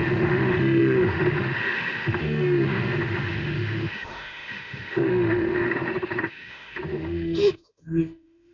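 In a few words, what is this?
bear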